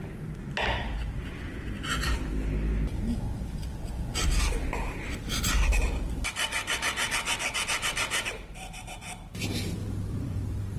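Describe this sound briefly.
Hand tools scraping and rubbing on wood, with scattered light knocks and clicks.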